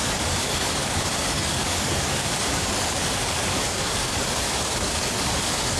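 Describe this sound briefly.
Steady, loud rush of the airstream past the open paratroop door of a C-17 in flight, mixed with the drone and high thin whine of its turbofan engines.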